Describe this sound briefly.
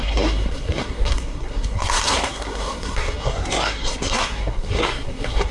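Close-miked bites and chewing of crispy deep-fried banana fritters.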